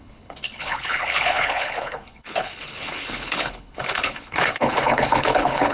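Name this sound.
pouring liquid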